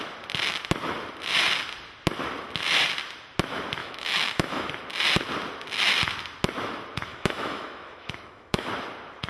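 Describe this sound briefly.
Hallmark 'The Bully' multi-shot firework cake: a short quiet hiss from the lit fuse.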